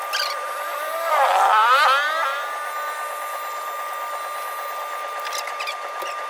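Electric hair clippers running with a steady high hum. About a second in, a louder sound rises in pitch for about a second.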